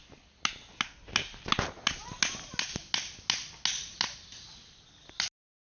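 A blade chopping into a wooden stick, with sharp, regular strikes about three a second, a dozen in all, stopping abruptly near the end.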